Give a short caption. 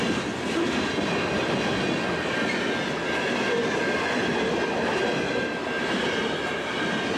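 Loaded potash hopper cars of a freight train rolling past at track speed.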